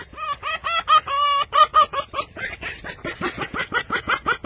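Red fox chattering while being petted: a rapid run of short, high cackling calls, several a second, fading out near the end.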